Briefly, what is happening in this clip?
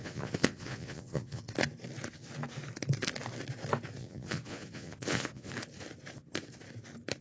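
Hands crushing and crumbling blocks of white and dyed gym chalk: a continuous run of irregular crunches and crackles as the chunks break, with soft powdery rustling between them.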